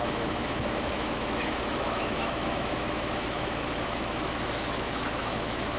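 Steady hiss of a Carlisle CC glassworking torch flame burning at the bench, with a few faint light clicks of glass about four and a half seconds in.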